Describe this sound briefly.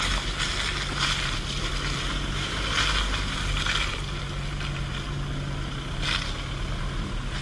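Toyota Hilux's 2.8-litre four-cylinder turbodiesel engine running under load, its low note stepping up and down, as the pickup drives through floodwater and muddy ruts.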